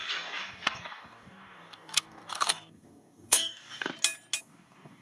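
A 6.5 Creedmoor Ruger Precision Rifle fires a single shot. Its report dies away over about a second. A string of sharp metallic clinks and clangs follows, a few of them ringing briefly.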